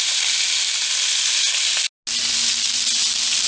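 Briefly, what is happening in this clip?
Beef short ribs sizzling steadily as they brown in a hot nonstick pan. After a short break, chopped onion sizzling as it sautés, with a faint steady hum underneath.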